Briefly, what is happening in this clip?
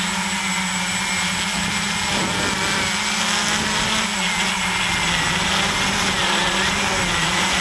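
Walkera QR X350 quadcopter's brushless motors and propellers running in flight: a steady hum with a high whine that drifts slightly in pitch as the throttle changes. It is heard close up from a GoPro mounted on the airframe.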